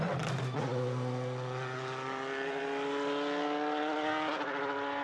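BMW M4 DTM race car passing close by, then accelerating hard away, its engine note climbing steadily through a gear with a sharp crack at a gear change about four and a half seconds in, fading into the distance. A few sharp cracks just after it passes.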